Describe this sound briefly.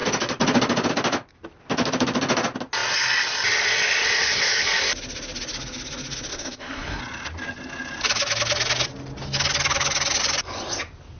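Hand sanding of a wooden knife handle.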